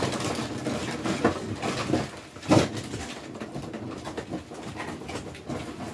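Sealed trading-card packaging being handled: a steady crackly rustle with small clicks and taps, and one louder knock about two seconds in.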